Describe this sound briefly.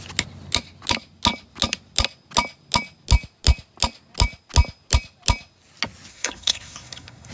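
Hammer tapping a punch against the old front axle knuckle seal of a Kubota L3830 to collapse it for removal.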